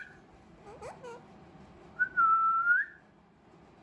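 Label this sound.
parakeet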